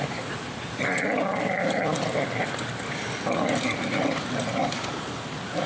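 Dogs growling in play while tugging a rope, in several short bouts: the longest about half a second in, shorter ones midway and near the end.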